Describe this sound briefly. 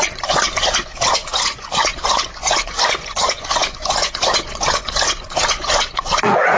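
A dog making loud, repeated vocal sounds.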